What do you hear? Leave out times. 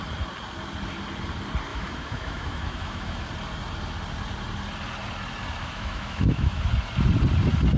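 Ford F550 Super Duty fire rescue truck's engine idling steadily.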